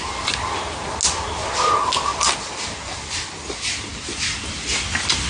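Crisp snaps and crunches of raw vegetables, long bean pods broken by hand and bitten and chewed. About six sharp cracks are spread through, with quiet pauses between them.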